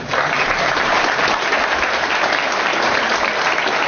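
A large seated audience applauding in a hall: dense, sustained clapping from many hands, starting a moment in and holding steady.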